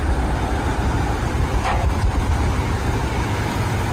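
Low, uneven background rumble outdoors, with one brief faint sound about two seconds in.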